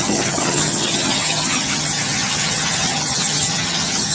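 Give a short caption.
Airliner evacuation slide deploying.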